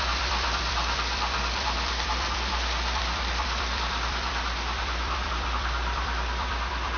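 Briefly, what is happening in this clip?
Model steam locomotive's sound chuffing in a quick, even beat as the train runs past.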